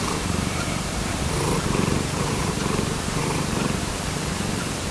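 A domestic cat purring faintly and steadily.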